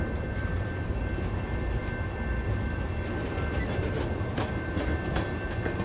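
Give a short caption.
Freight train tank cars rolling past close by: a steady low rumble of steel wheels on rail, with clicks as the wheels cross rail joints.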